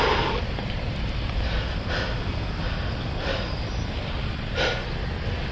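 A climber breathing hard with exertion: a strong breath right at the start, then short hissing exhalations about every second and a half. A steady low rumble lies underneath.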